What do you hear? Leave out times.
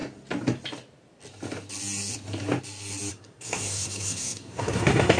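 Domestic electric sewing machine stitching in a few short stop-start runs.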